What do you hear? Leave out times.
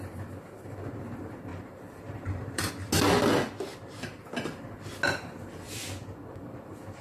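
A wire whisk clinking and scraping against a glass mixing bowl while cake batter is stirred.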